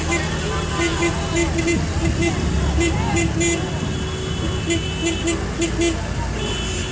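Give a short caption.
Old farm tractor engines, a green John Deere among them, running as the tractors drive past in a procession.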